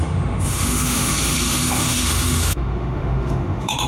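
Kitchen tap running for about two seconds, starting and shutting off abruptly. A few light clicks of a knife on a plate come near the end.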